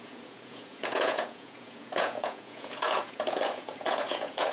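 A dog's mouth and nose working a hard plastic treat-puzzle toy: a string of irregular plastic clacks and crunches, starting about a second in.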